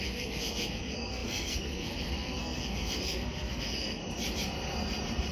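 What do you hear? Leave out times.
Crickets and other night insects chirring steadily, in a high, evenly pulsing chorus.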